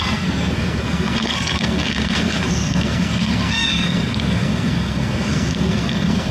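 Outdoor ambience with a steady low rumble. A few crisp crackles come between about one and two seconds in, and a short high chirp about three and a half seconds in.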